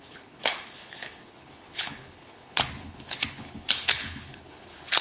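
Glock 19 pistol's slide being fed back onto the frame rails by hand: a string of separate light metallic clicks, with two or three sharper clacks close together near the end.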